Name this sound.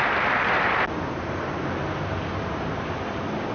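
traffic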